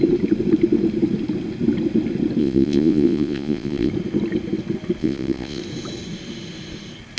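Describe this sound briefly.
Scuba diver breathing through a regulator underwater.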